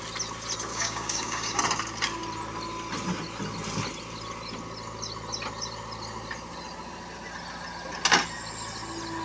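JCB 3DX backhoe loader's diesel engine running steadily as the backhoe arm works the bucket in soil. A few knocks and clatters come about one and a half and three and a half seconds in, and a single sharp clank about eight and a half seconds in is the loudest sound.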